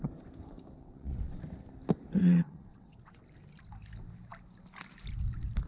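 Low wind rumble on the microphone and light water sounds around the kayak hulls, with a single sharp click about two seconds in; the rumble swells near the end.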